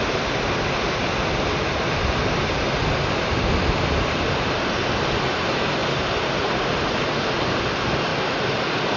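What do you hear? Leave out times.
Shallow rocky creek running over stones.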